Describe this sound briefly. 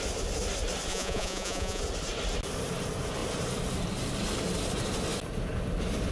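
Hurricane-force wind and driving rain in the inner core of a Category 2 hurricane: a loud, steady rush.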